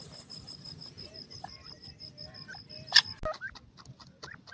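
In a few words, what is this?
francolin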